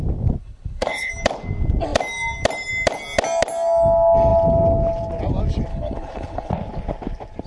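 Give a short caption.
Pistol shots in three quick strings, each hit answered by the ringing clang of steel plate targets, with the plates still ringing in the pauses between strings.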